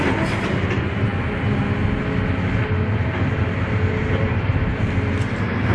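Diesel engine of a crawler hydraulic excavator running steadily as it digs: a low, even drone.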